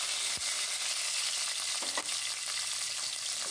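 Shallots dropped into hot sunflower oil in a steel pan, sizzling steadily as they are stirred, with one sharp knock about half a second in.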